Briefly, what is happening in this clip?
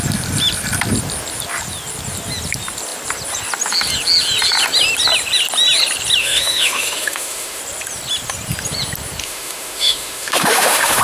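Fish splashing at the surface of a farm pond as they snap up floating feed pellets: a few short, separate splashes.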